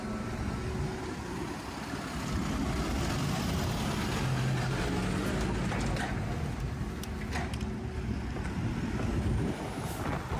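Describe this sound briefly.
Road traffic on a city street: motor vehicles passing.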